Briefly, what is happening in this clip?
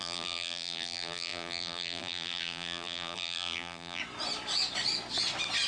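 Many birds chirping in a dense, continuous chorus of short, high calls that slide downward, with chickens clucking lower down.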